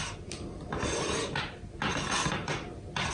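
Hands turning a threaded metal adapter ring off the back of a Zenithstar 73 refractor's focuser: faint rubbing and scraping of fingers and threads, with small clicks every half second or so.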